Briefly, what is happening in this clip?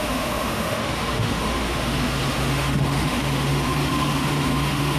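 Band sawmill running steadily with a constant mechanical drone.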